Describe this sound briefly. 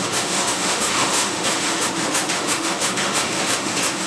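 A mass of hard menthol candies rattling and rubbing against one another as they are tumbled by machine, a steady dense clatter.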